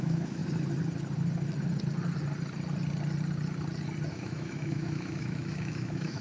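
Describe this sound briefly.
A small engine running steadily: an even, low hum that does not change.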